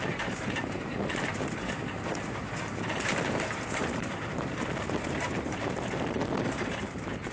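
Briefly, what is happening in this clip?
Open-air trolley in motion: a steady ride noise of the vehicle running along, with wind buffeting the phone's microphone.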